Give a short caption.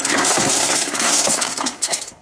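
Washed gravel tipped out of a bucket and spread by hand, the stones clattering and crunching against each other.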